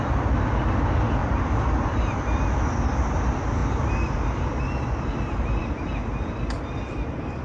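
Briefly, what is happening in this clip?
Steady outdoor noise, mostly wind buffeting the microphone.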